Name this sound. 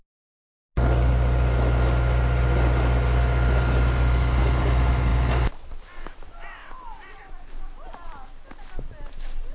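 footsteps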